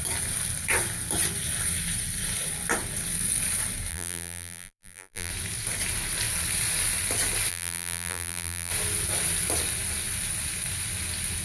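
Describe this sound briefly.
Mutton pieces sizzling in a karahi (wok) over a gas flame while a spatula stirs them, scraping and clicking against the pan.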